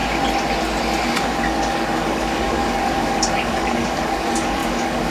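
Steady hum of milling-shop machinery with a few steady tones, and faint light clicks from a metal part being handled on the machine table.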